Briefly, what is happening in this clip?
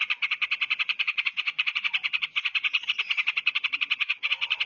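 Yellow-vented bulbul (trucukan) singing a fast, rolling chatter that runs on almost without a break, with only a few short pauses.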